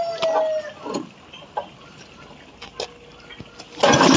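A few light clicks, then one quick pull on a small petrol engine's recoil starter, rasping for about half a second without the engine catching. A steady high tone fades out in the first second.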